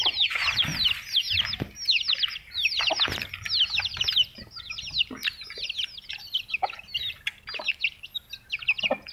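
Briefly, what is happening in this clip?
Backyard chickens clucking, with a dense chorus of rapid high chirps from small birds crowding the feed.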